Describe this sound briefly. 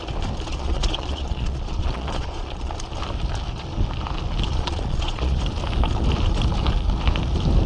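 Mountain bike rolling fast down a gravel and dirt road: a steady rush of wind on the microphone, with the tyres crunching over gravel and the bike rattling over bumps in many small clicks and knocks.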